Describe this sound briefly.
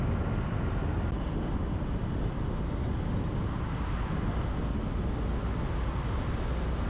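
Heavy diesel trucks driving past on a multi-lane road: a steady engine rumble with tyre noise on asphalt.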